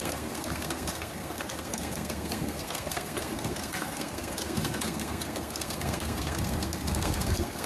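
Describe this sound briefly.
Pole-and-line tuna boat at sea: a steady low engine rumble under the hiss of water sprays and splashing.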